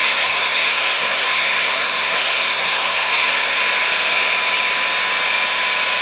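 Pressure washer running and spraying soap through a foam cannon fitted with a 1.1 mm orifice: a steady hiss of spray with a thin high whine over it.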